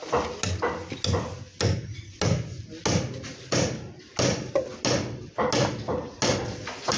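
Sledgehammer blows, about a dozen evenly spaced strikes at roughly three every two seconds, each a sharp knock with a short ring after it.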